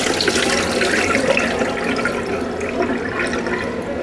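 Water being drained off and poured out, splashing with small drips. The flow eases gradually.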